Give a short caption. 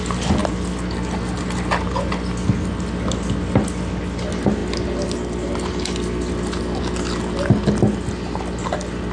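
A dog eating pizza off a plate.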